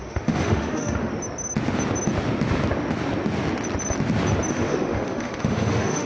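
Aerial firework shells bursting in quick succession: booms and dense crackling that build into a near-continuous barrage about two seconds in.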